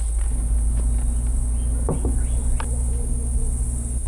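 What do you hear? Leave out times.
Crickets chirping steadily in a night-time ambience.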